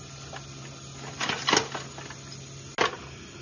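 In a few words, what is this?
air conditioner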